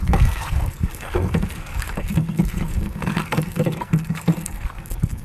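Wind rumbling on the microphone and water lapping at a small wooden boat's hull, with scattered light knocks and clicks as the fish and hand line are handled.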